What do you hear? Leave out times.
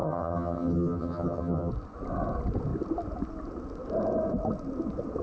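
Muffled underwater sound from a submerged camera housing: water churning and knocking against the housing with a low rumble.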